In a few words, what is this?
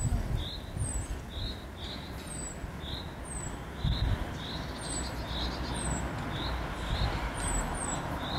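songbird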